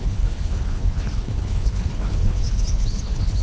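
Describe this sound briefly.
Birds chirping in scattered short, high calls.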